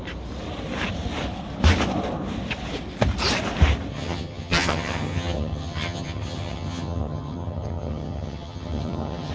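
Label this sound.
footsteps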